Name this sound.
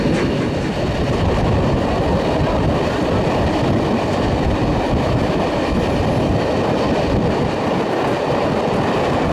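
train wheels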